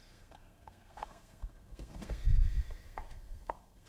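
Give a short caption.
Handling noise from a hard plastic card case being moved on a tabletop.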